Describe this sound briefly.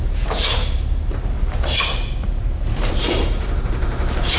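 Taekwondo pattern being performed.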